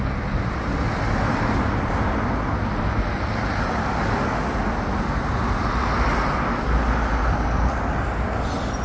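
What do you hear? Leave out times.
Street ambience of road traffic: a steady rumble and hiss of cars on the road.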